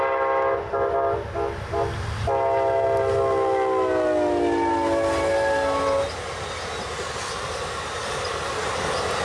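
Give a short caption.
Amtrak GE P40DC locomotive's air horn blowing an extended run of long blasts.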